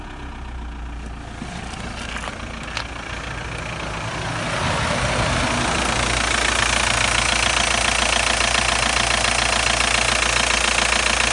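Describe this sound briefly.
Audi 80 B4's 1.9 TDI (1Z) four-cylinder turbodiesel idling steadily.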